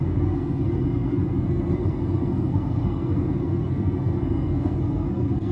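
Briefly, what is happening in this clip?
Steady in-flight cabin noise of a jet airliner: an even, deep rush of engine and airflow noise with a faint steady high whine over it, unchanging throughout.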